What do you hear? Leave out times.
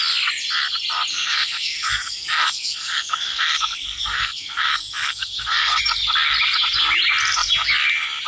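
Pond ambience: a dense chorus of frogs croaking.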